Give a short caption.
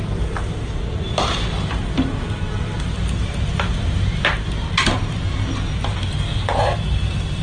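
Metal spoon scraping and knocking against the inside of a metal pot as thick cooked chicken-and-potato mixture is scooped out onto a plate. A handful of sharp knocks stand out.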